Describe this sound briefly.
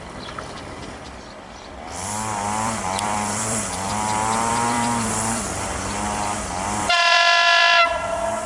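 ST44 diesel-electric locomotive with its two-stroke V12 diesel, heard approaching.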